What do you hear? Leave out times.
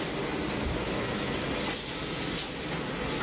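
Car-wash interior-cleaning equipment running with a loud, steady rushing of air as dirt is cleaned out of a car's interior.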